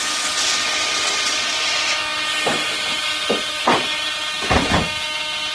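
Robart retractable landing gear of a 1/7-scale B-25J model retracting, with a steady hiss throughout. Several clunks come between about two and a half and five seconds in as the gear and doors come up and seat, the loudest about four seconds in.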